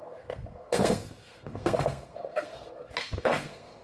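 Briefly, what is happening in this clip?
Skateboard on smooth concrete.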